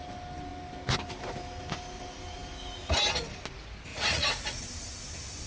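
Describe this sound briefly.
Electric forklift's hydraulic pump motor whining steadily as the mast lifts the paper-roll clamp.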